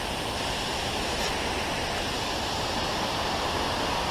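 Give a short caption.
Waterfall's water falling steadily, a continuous rushing noise.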